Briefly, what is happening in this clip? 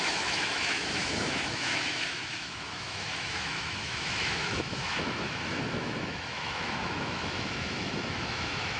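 Boeing 737-800's CFM56 turbofan engines on a landing pass: a high whine falls in pitch as the jet comes in.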